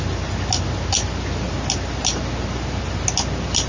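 Computer mouse clicking: about eight short, sharp clicks at irregular intervals, several in quick pairs, over a faint steady hum.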